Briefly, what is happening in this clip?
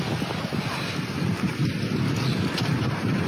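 Wind buffeting the microphone of a phone filmed from a moving road bike riding in a group.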